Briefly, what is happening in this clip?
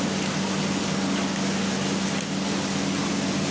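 Loud, steady rushing noise over a constant low mechanical hum.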